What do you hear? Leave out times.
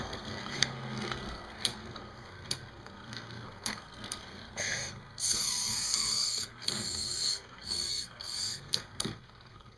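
Earth Wolf and L-Drago Beyblade spinning tops battling in a plastic stadium: repeated sharp clacks as they strike each other and the stadium.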